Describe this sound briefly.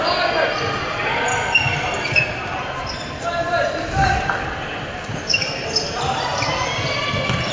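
Futsal game sounds in a large echoing sports hall: players calling and shouting to each other, with occasional thuds of the ball being kicked and bouncing on the wooden court.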